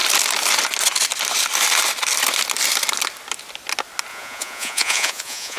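Paper wrapping crinkling and rustling as a pasticciotto pastry is handled and broken in two. The dense crackling thins out to a few scattered clicks about two and a half seconds in.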